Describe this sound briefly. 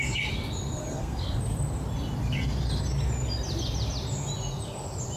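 Small birds chirping with short, rapid trills again and again, over a steady low background rumble.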